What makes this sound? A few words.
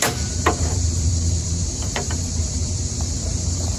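pocketknife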